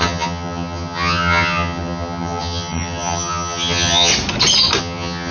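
A few sharp metal clicks from a socket wrench and a spanner working a fender bolt, the loudest near the end, with faint birds chirping in the background.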